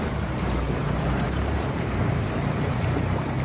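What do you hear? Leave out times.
A motorcycle engine running as the bike rides through floodwater, over a steady rush of water and noise.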